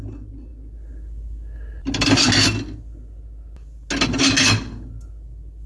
Sound effects > Objects / House appliances
CERMHndl-Samsung Galaxy Smartphone, CU Plate, Ceramic, Pull Out of Stack, X4 Nicholas Judy TDC
Pulling a ceramic plate out of a ceramic plate stack. Four times.
foley, out